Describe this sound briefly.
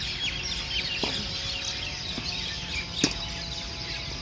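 Many birds chirping in a dense, continuous chatter.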